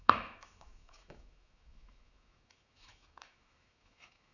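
A hardcover picture book being opened and its pages handled: a sharp snap of the cover about a third of a second in, then soft paper rustles and light ticks.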